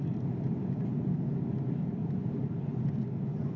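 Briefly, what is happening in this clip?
Steady low drone of an Airbus A330's jet engines and rushing airflow, heard inside the passenger cabin during descent.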